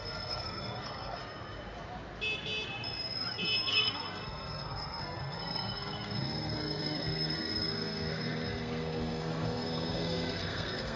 Kortenbos, Centrum, Nederland - Soccer party downtown The Hague
A small impression of people celebrating in downtown The Hague because the Dutch defeated the Brazilians (WC2010) on July 2nd 2010.
Zoom H2 recorder with SP-TFB-2 binaural microphones.
The Hague Center, The Netherlands